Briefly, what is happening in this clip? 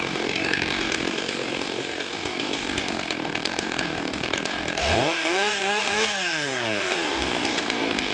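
A Stihl MS 661 chainsaw with a 24-inch bar cuts through wood slabs at full throttle.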